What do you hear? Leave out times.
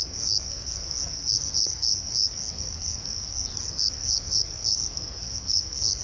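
Crickets chirping: a steady, even train of short, high-pitched chirps.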